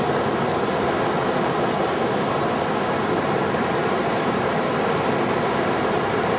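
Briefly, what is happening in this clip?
Rushing river rapids: the steady roar of fast water breaking in a standing river wave.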